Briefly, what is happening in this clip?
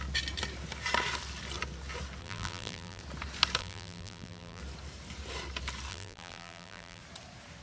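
Bare hands squishing and mixing fish pieces with sliced onions and a wet spice paste in a steel plate: irregular wet squelching and rustling.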